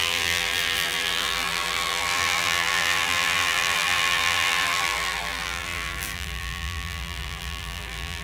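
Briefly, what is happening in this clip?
2003 Mazda Miata NB's drivetrain and engine running at low revs, heard from inside the cabin.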